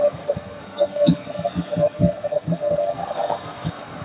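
Football stadium crowd noise with drums beating in the stands, irregular low thumps several times a second, under a held note that comes and goes.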